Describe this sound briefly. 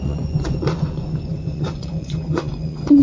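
Cherry tomatoes being chewed: faint, scattered wet mouth clicks and smacks.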